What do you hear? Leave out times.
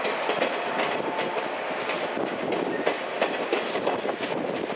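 Yellow electric multiple unit, set B16 of the Okayama depot, running along the track with irregular clicks of its wheels over rail joints.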